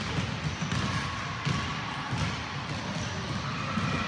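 Basketballs being dribbled on a hardwood gym floor: a steady run of irregular, overlapping bounces from more than one ball.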